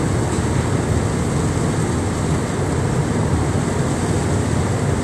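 Steady, unbroken drone of heavy machinery and engines, an even rushing noise with no distinct knocks or changes.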